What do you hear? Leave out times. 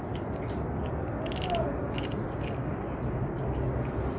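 A tabby cat chewing and crunching dry kibble close up.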